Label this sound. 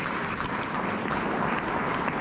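applause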